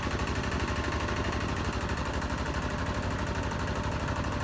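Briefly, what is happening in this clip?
Single-cylinder diesel engine of a Kubota RT-series two-wheel tractor running steadily while it drives along a flooded track.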